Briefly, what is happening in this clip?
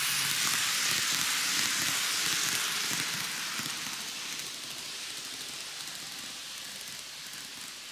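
TOMIX N-gauge model train running on plastic track: a steady hissing, crackly rattle of the small wheels and motor.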